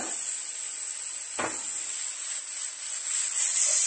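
Onions sizzling in a frying pan with soy sauce just added: a steady high hiss that swells near the end as the pan is lifted and shaken. Two short knocks in the first two seconds.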